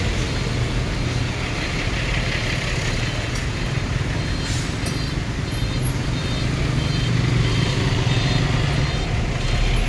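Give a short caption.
Heavy road traffic heard from a moving Honda Beat scooter among motorcycles and container trucks: a steady engine and road rumble.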